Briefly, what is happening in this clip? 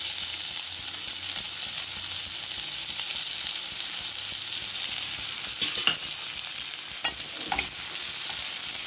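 Chopped onions frying in hot mustard oil in a kadhai: a steady sizzle, with a steel spatula now and then scraping and tapping the pan as they are stirred.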